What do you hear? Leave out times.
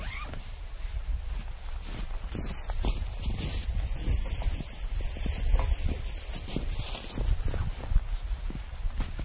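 Nylon tent fabric rustling and a tent door zipper being worked, in irregular bursts of crackling and scraping.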